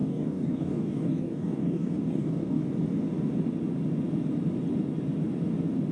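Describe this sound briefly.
Steady cabin noise of an Airbus A319 airliner in flight, heard from inside the cabin: a constant deep rush of jet engines and airflow that holds at one level throughout, with a faint steady whine above it.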